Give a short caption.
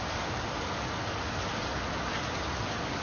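Steady rain falling on a leafy tree and running off a roof edge: an even, unbroken hiss with no lulls or thunder.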